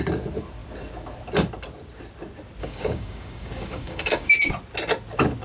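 Screw of a cast C-clamp being cranked down by its sliding T-handle, to force off the clamp's split end: scattered metal clicks and clinks. There is a ringing clink about four seconds in, then clicks about three a second near the end.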